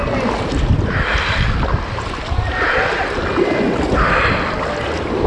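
Kayak paddle blades splashing into the sea in a steady rhythm, about one stroke every second and a half, over a constant low wind rumble on the microphone.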